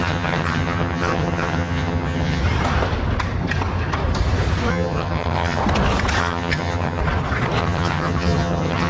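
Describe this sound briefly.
Ice hockey game sounds in a rink: skates scraping the ice, sticks and puck clacking in frequent sharp clicks, and players calling out to each other.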